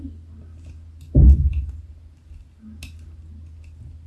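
A few faint, sharp clicks of a small screwdriver working a tiny screw in a plastic model part, spread out with gaps between them, the clearest about three seconds in. One short spoken word about one and a half seconds in.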